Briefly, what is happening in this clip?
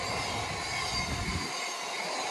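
Freight train of oil tank wagons rolling past at speed: a steady rush and rumble of wheels on the rails.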